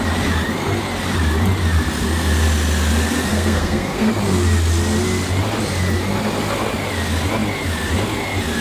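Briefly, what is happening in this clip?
Mains-powered vacuum cleaner running on carpet, a steady motor noise with a high whine that wavers in pitch.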